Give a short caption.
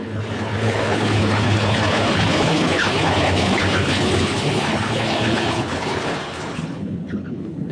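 A pack of turbodiesel race trucks passing close by at speed.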